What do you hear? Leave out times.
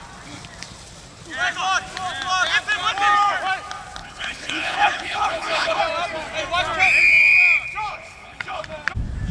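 Several voices shouting and calling across a rugby pitch during open play.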